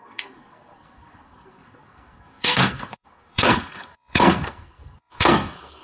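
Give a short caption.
Pistol crossbow shooting standard aluminium bolts into an LCD TV.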